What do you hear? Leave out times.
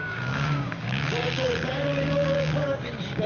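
Several demolition-derby compact cars' engines revving up and down as they maneuver and ram each other.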